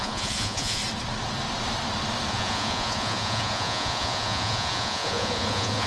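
Steady flight-deck noise of a Boeing 737-700 in its initial climb just after gear-up: its CFM56 turbofans at takeoff thrust and the rush of air over the nose, with a brief rise in hiss about half a second in.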